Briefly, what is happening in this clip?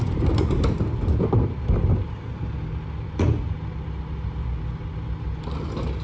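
Freightliner Econic McNeilus rear-loader garbage truck at work.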